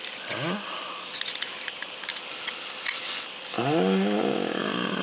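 Hard plastic model-kit parts clicking and knocking in the hands as a ball cockpit is fitted into a hull, with one sharp click about three seconds in. A man makes a short rising 'hm' about half a second in and a louder, drawn-out 'hmm' near the end.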